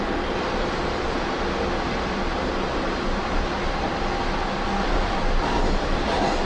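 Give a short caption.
Metro train running at speed through a tunnel, heard from inside the passenger car: a steady rumble of wheels on rail and running gear, swelling briefly louder a few times.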